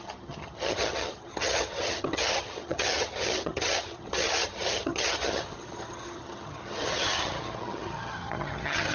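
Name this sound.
rice grains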